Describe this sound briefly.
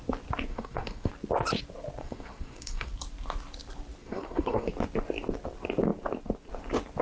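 Close-miked chewing and eating of a strawberry crepe cake: wet, smacking mouth sounds from the soft crepe layers, cream and strawberries, with many small, sharp clicks.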